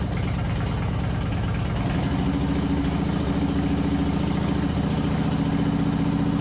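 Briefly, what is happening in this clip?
2001 Harley-Davidson Heritage Springer's carbureted Twin Cam 88B V-twin idling, freshly rebuilt and running on choke shortly after a cold start.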